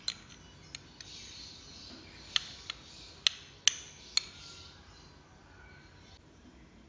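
Metal spoon clinking against a small glass bowl while beating egg yolks: scattered sharp clinks, several close together about two and a half to four seconds in, and two more near the end.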